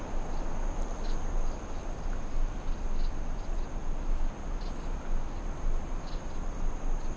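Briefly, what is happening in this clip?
Crickets trilling steadily, with faint regular ticks, over a constant low rumbling noise.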